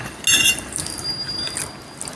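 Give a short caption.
Metal fork clinking against a ceramic dinner plate: a few short ringing clinks.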